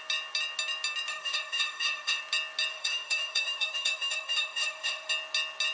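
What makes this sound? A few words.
crossing bell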